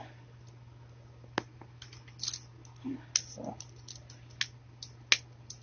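Hard plastic Bakugan figures clicking and clacking as they are handled and snapped open, sharp clicks coming a few per second from about one and a half seconds in.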